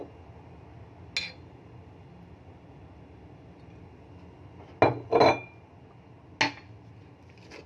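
Glass bottles and a small glass shot glass knocking and clinking on a hard countertop while a soju shot is mixed. A few light taps come early on, then a loud pair of knocks about five seconds in and another sharp knock about a second later, with a few softer knocks near the end.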